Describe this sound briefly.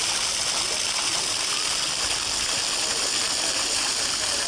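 Ornamental pond fountain: vertical water jets spraying up and falling back into the pool, a steady splashing rush of water.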